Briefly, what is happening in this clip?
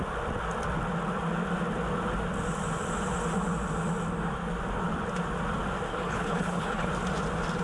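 Steady wind and road noise on a bike-mounted camera moving at about 27 to 29 mph on a road bike.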